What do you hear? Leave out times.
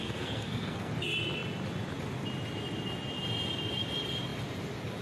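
Busy street traffic noise: motorcycles and scooters running past close by, with a steady hum. Several thin high-pitched tones come and go.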